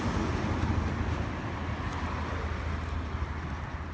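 Steady road traffic noise, a continuous low rumble with a wash of hiss above it.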